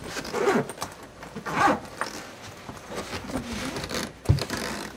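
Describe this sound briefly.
A woman taking off her winter boots: faint rustling and scraping.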